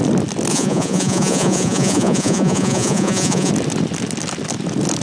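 Wind buffeting the microphone over tyre noise on loose sand and gravel, with frequent sharp rattles and knocks from a bicycle riding fast downhill; it eases a little in the last second or so.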